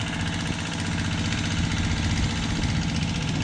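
Four-cylinder turbocharged engine of a crop-spraying vehicle idling steadily.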